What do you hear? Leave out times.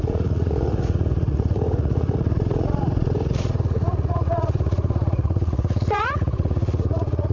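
Dirt bike engine running steadily under way on a dirt track, heard from a helmet camera, with wind on the microphone.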